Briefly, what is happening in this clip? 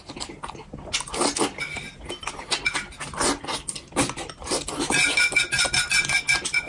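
Close-up mukbang eating sounds from two people eating dumplings and fried eggs: wet chewing and lip-smacking, with small clicks of chopsticks against bowl and plate.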